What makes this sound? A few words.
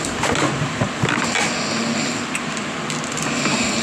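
handling noise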